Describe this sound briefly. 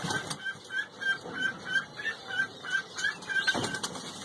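Pigeon squabs peeping.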